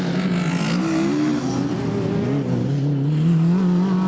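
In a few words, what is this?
lawn mower engine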